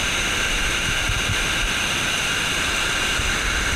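Steady rush of water pouring over a concrete low-head dam spillway.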